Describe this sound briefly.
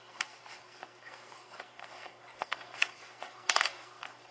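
Hands kneading a ball of dough on a floured metal cookie sheet: soft pressing and rubbing, with about half a dozen irregular sharp knocks from the sheet.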